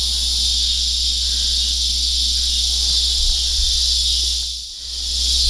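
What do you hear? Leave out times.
Steady, high-pitched evening insect chorus over a low steady rumble.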